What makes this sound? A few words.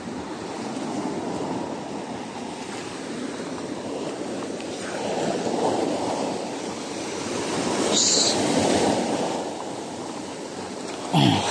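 sea waves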